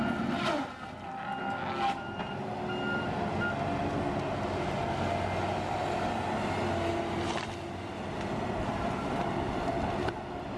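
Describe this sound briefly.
Tigercat LX830D tracked feller buncher's diesel engine and hydraulics running hard as the machine works trees.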